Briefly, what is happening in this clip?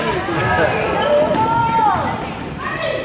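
Basketball bouncing on a hardwood gym floor during play, with players' and spectators' shouts and chatter, all echoing in a large gym.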